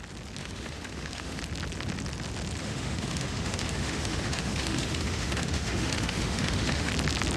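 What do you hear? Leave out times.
A continuous crackling, rumbling noise, dense with fine crackles over a deep rumble.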